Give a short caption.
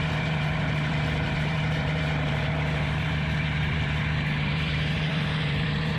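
River express boat's engine running steadily at cruising speed: a loud, even drone with a strong low hum, over the rush of the churning wake.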